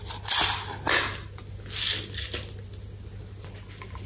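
Two sharp plastic snaps about half a second apart early on, as a small plastic slime container is handled and opened, followed by a softer brush of plastic near the middle.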